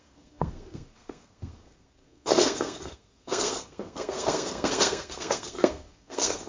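A few light clicks of plastic Lego bricks, then loose bricks rattling and clattering in bursts as a hand rummages through the plastic tub of Lego, starting about two and a half seconds in.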